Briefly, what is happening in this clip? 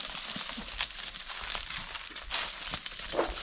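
Dry fallen oak leaves and acorns rustling and crackling, with many small irregular clicks, as acorns are gathered by hand from the ground.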